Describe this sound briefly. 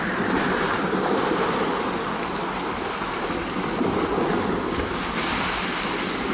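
Pool water lapping and splashing close to the microphone, with wind buffeting the microphone.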